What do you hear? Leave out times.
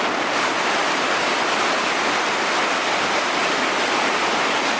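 A small stream in flood after a night's thunderstorm, its muddy, turbulent water rushing fast through a concrete channel with a loud, steady rushing noise.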